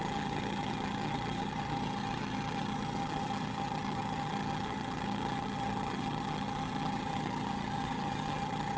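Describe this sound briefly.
PermaGreen stand-on spreader-sprayer's small engine running at a steady speed as it drives across the lawn, with a steady high whine over the engine note.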